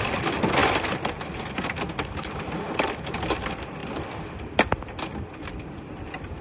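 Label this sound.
rainstorm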